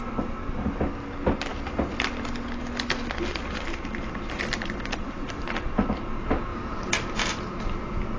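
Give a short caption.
Irregular light clicks, taps and rustling of hands handling small metal hardware: M5 screws and spring ball T-nuts being picked up and set out for the printer's stepper towers.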